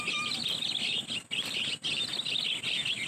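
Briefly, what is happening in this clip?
Dense, continuous high chirping and chattering of many small birds, with a few clearer whistled notes now and then.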